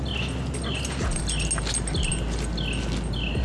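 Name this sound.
bird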